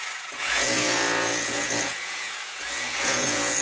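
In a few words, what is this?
power tool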